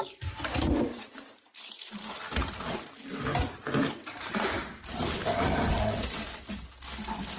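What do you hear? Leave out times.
Plastic bag crinkling and rustling as it is pulled off a portable power station, with a few sharp knocks of the unit and its foam packing inserts against the table.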